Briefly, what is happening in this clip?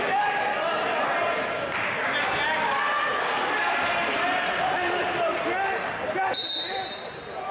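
Many people talking at once in a large gym, echoing, with scattered sharp thuds and knocks. Three short high-pitched chirps stand out.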